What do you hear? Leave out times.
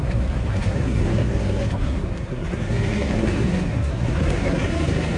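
Detroit Diesel Series 60 12.7-litre engine of a dump truck running under load on the road, heard from the cab. Its pitch drops and climbs again several times as the 18-speed Eaton Fuller gearbox is shifted.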